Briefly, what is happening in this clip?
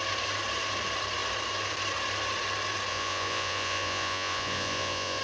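Mini lathe running under a home-made power feed, a small electric motor turning the leadscrew so the carriage traverses: a steady motor hum and whine.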